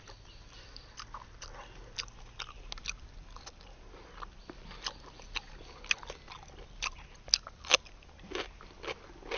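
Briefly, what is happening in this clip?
Close-up eating sounds: biting and chewing, with many irregular sharp crunches and clicks.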